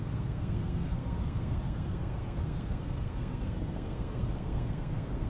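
Steady low rumble of background noise with a faint thin hum above it, unchanging throughout.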